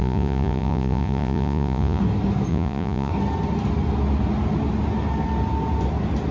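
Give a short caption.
Kawasaki C151 metro train running, heard inside the car: a steady rumble of wheels on the track with a thin steady whine that comes and goes.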